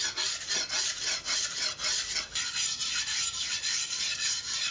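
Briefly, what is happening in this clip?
Large disc-plough steel knife blade being sharpened on a flat whetstone.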